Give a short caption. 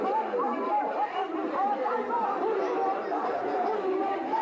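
A large crowd of protest marchers, many voices overlapping at once in a dense, steady babble.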